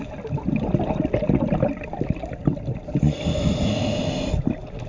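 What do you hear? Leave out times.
Underwater sound on a scuba dive: muffled churning of water and bubbles against the camera, with a steady hum, and two louder hissing rushes of exhaled bubbles.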